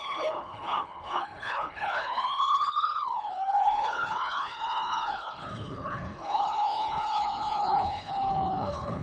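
Crowd of spectators shouting and screaming, with long drawn-out cries that rise and fall in pitch, several voices overlapping near the middle and one long held cry near the end, over a general crowd din.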